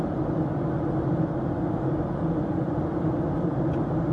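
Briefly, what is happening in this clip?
Steady cabin noise of a Boeing 737-700 in flight: the CFM56 engines' drone with a low hum, under a rush of air.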